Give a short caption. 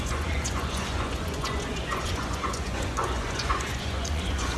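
Distilled water squirted from a squeeze wash bottle onto potting soil, heard as many small drips and soft splashes, over a steady low hum.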